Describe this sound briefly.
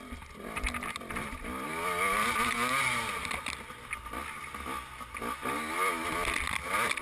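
KTM dirt bike engine being ridden hard, its pitch rising and falling as the throttle opens and closes, with frequent sharp knocks.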